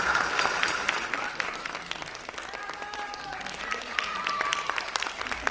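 Audience applauding, the clapping fading away as the dancers leave the stage.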